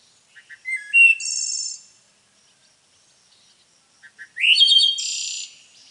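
A songbird singing faintly in the background: two similar high phrases about three seconds apart, each a couple of quick chirps running into a longer trill.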